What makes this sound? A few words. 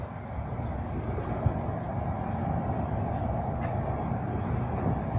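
background noise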